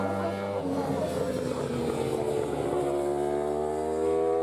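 JSB1000 superbike's inline-four engine passing through a corner: the note falls as the rider slows into the bend, then climbs steadily as he opens the throttle out of it.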